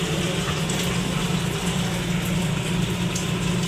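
Meat broth pouring in a steady stream from a steel cooking pot through a ladle onto rice in a large pot, splashing continuously. This is the stock the rice is then cooked in. A steady low hum runs underneath.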